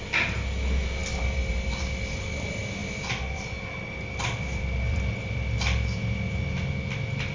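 Light, scattered clinks of glass bangles on the wrists as hands press and roll besan ladoo mixture, over a steady background hum.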